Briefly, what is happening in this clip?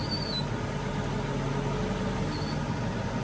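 Large farm tractor's diesel engine running steadily at an even speed. A few faint, short high chirps sound over it.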